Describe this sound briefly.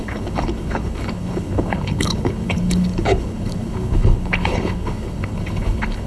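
Close-up chewing of a mouthful of food with the mouth closed: a run of small wet mouth clicks and smacks.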